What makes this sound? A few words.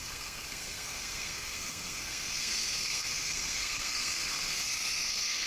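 skis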